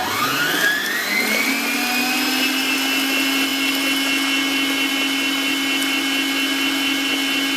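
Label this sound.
stand mixer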